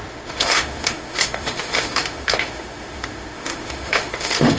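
Hands handling cosmetic product packaging: a series of sharp, irregularly spaced clicks and taps with light crinkling.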